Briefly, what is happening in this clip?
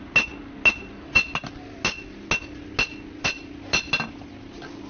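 Hand hammer forging a red-hot steel blade on a railway-rail anvil.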